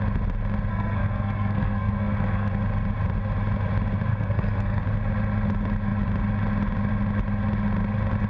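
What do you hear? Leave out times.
Honda CBR1100XX Blackbird's inline-four engine running at a steady cruising speed, one unchanging drone with road and air noise.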